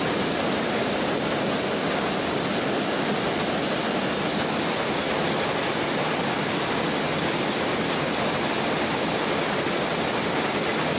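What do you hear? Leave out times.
Shuttleless weaving looms running steadily while weaving towel cloth: a loud, dense, unbroken mechanical clatter.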